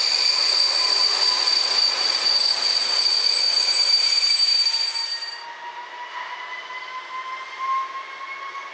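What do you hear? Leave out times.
A Czech Railways passenger coach rolling past with a steady high-pitched wheel squeal.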